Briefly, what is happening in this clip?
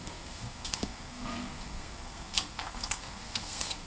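Trading cards being handled and shuffled by hand, giving light, irregular clicks and ticks over a steady low hum.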